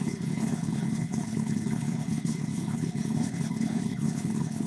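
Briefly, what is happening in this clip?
Mazda RX-8 race car's rotary engine running at a steady idle, its exhaust note loud and even.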